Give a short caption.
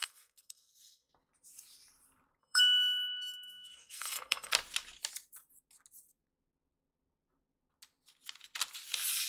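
Origami paper being handled, folded and creased by hand on a tabletop: irregular rustling and crinkling in short spells.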